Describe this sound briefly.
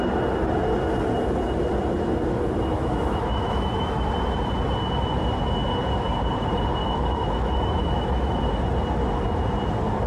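MTR Tuen Ma Line Kinki Sharyo–Kawasaki metro train running at a steady rumble.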